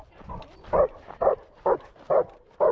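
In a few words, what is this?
dog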